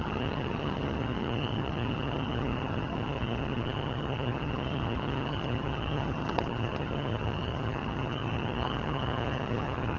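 A steady chorus of high-pitched peeping frogs over a low, steady rumble that grows slightly louder near the end.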